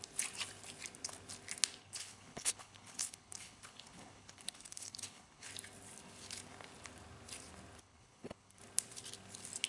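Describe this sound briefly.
Store-bought slime with crumbled old makeup mixed in, being kneaded, squeezed and pulled apart by hand: a constant irregular run of small sticky crackles, pops and squishes.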